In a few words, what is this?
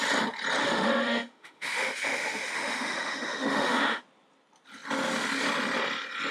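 wood lathe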